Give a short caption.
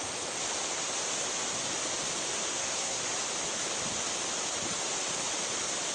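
Steady rush of water, an even roar with no breaks.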